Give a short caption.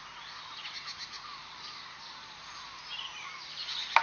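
Great spotted woodpecker giving short, sharp 'kik' calls.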